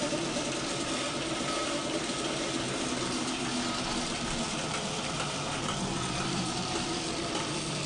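Electric bobber's QS 138 90H motor, driven by a 72 V Votol EM260 controller, spinning in first gear with a steady whine and mechanical whirring. Its pitch begins to fall near the end.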